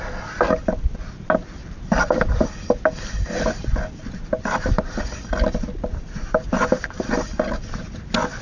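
Thin wooden rolling pin rolling flatbread dough on a round wooden board: irregular wooden clicks and knocks as the pin strikes the board, with soft rubbing of the dough between them.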